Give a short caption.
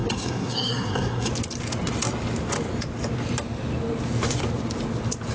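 Ratchet wrench clicking on the vacuum pump's top mounting bolt as it is worked loose: scattered sharp metallic clicks.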